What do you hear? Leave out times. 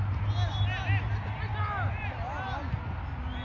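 Distant shouts and calls from soccer players across the pitch over a steady low rumble.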